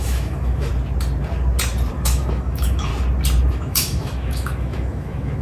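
Chewing a bite of Feastables chocolate with puffed rice: faint, irregular small clicks and crackles from the mouth over a low steady hum.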